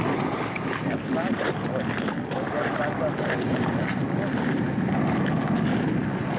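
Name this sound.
voices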